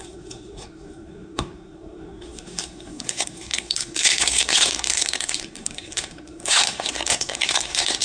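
A plastic foil basketball-card pack being crinkled and torn open by hand. Quiet at first with a single click about one and a half seconds in, then crinkling and tearing from about three and a half seconds in, in two loud spells.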